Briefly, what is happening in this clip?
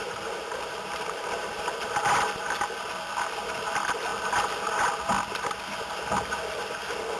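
Wind buffeting the microphone of a deck-mounted camera on an F16 sailing catamaran under way, with a steady rush of water and irregular rattling.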